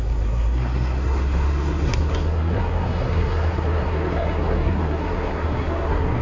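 Motorcycle engine running steadily under a rider at cruising speed, with a brief click about two seconds in.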